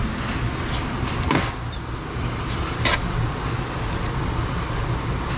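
Wire strippers working the insulation off an electrical wire: a sharp snap about a second in and a fainter click about two and a half seconds in, with a few small ticks, over a steady low hum.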